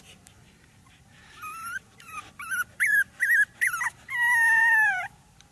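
A dog whimpering: a run of about six short, high whines starting about one and a half seconds in, then one longer whine that slides slightly down in pitch.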